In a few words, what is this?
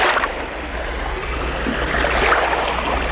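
waves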